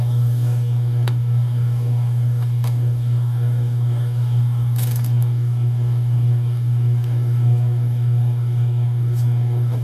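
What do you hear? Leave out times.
Industrial sewing machine's motor humming steadily with a low electric hum.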